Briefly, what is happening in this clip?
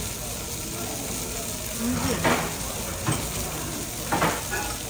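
Steady sizzling of food cooking at the restaurant table, with a few clinks of metal chopsticks and a spoon against a ceramic bowl.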